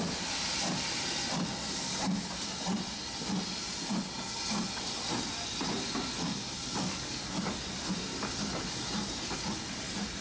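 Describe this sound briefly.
BR Standard Class 4 2-6-0 steam locomotive hissing steam at a standstill.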